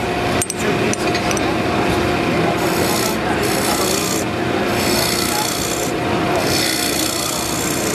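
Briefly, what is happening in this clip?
Benchtop wood lathe running with a steady hum while a carbide-insert turning tool scrapes across the spinning wooden blank.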